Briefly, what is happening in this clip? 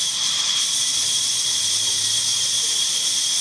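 Large sawmill band saw running and cutting through a log: a steady high-pitched whine over a loud hiss.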